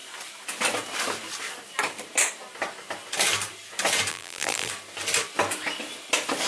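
Industrial sewing machine stitching leather onto canvas slowly, a stitch or a few at a time, as the work is turned at a corner: a dozen or so irregularly spaced mechanical clicks and knocks, with a faint low hum of the motor in between.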